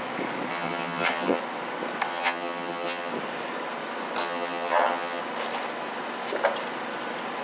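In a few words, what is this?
object handling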